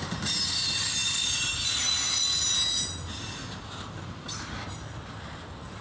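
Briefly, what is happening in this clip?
Double-stack intermodal container train rolling past, a steady rumble of wheels on rail. Wheel flange squeal breaks in several times as the cars take the crossover from one track to the other.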